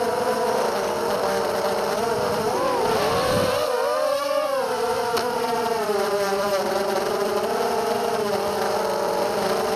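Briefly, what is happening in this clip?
Brushless motors and 5-inch propellers of a 250-size FPV racing quadcopter (DYS BE1806 2300KV motors, HQ 5040 props) whining steadily, heard from its onboard camera. The pitch wavers up and down all the time with throttle.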